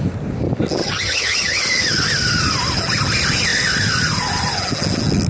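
Spinning reel's drag squealing as a just-hooked chinook salmon pulls line off: a steady high whine starting about a second in, with a wavering, slowly falling tone beneath it.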